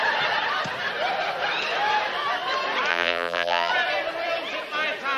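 Several people laughing at once, giggles and chuckles overlapping without a break.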